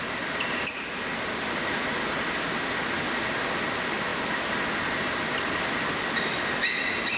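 Steady hum of a crowded sports hall during a badminton rally, with short high squeaks of court shoes and sharp racket strikes on the shuttlecock about a second in and again near the end.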